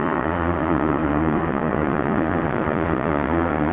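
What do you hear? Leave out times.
Adelaide Metro suburban diesel railcar train running steadily past the station platform, a continuous low engine hum under rolling noise.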